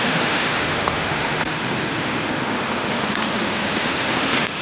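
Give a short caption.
Heavy rain falling on a flooded street, with tyres of passing cars hissing and spraying through the standing water.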